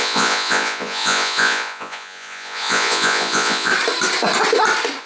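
Motorized Nerf dart machine gun on a remote-control car firing in bursts: a rapid run of sharp clacks as it shoots foam darts, which clatter onto the tile floor. There is a short lull about two seconds in, then a second, louder burst that stops shortly before the end.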